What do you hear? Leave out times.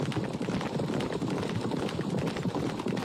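A herd of horses galloping: many hoofbeats overlapping into a dense, continuous clatter on the ground.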